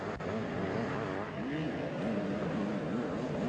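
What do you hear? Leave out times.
Several motocross sidecar outfits' engines revving up and down together, their pitches rising and falling over and over.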